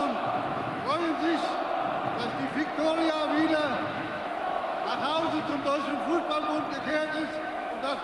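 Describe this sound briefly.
A man's speech into a microphone, amplified over a public-address system.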